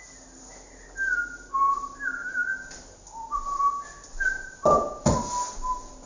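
A person whistling a short tune, clear held notes stepping up and down in pitch. Two sharp knocks about four and a half seconds in are the loudest sounds.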